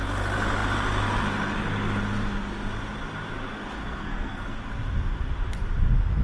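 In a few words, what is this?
car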